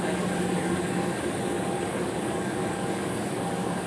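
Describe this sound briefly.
CC 206 diesel-electric locomotive moving past at close range, its diesel engine running with a steady low hum.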